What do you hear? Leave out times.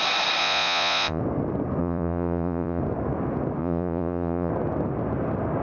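F-35B's single F135 jet engine whining steadily at low power, with several high steady tones.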